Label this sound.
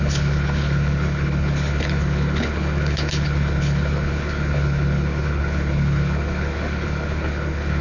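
hum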